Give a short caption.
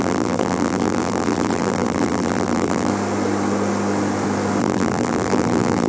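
Game-drive vehicle's engine idling with a steady low hum under a constant hiss.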